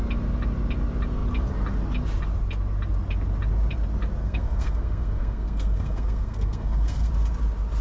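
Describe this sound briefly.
Steady low rumble of a semi truck's diesel engine heard from inside the cab.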